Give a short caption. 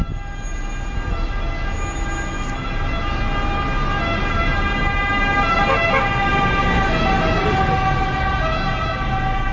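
Fire engine siren sounding continuously, with the low rumble of traffic and the bus engine underneath.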